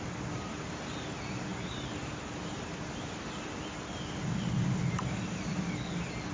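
Outdoor ambience: a steady high insect drone with faint bird chirps, and a low rumble that swells for about a second and a half from about four and a half seconds in, with a single sharp click in the middle of it.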